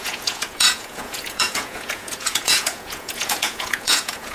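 Wire potato masher mashing strawberries in a bowl: irregular clinks and knocks of the masher against the bowl, a few strong ones among many lighter taps.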